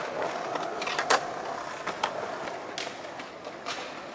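Skateboard wheels rolling on smooth concrete with a steady hiss, broken by sharp clacks of boards striking the ground, the loudest a little over a second in.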